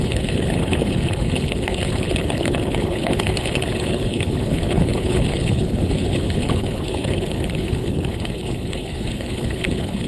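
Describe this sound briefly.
Montague Paratrooper Pro folding mountain bike rolling along a gravel trail: a steady crunching rumble of tyres on gravel, with a few sharp clicks and rattles from the bike over bumps.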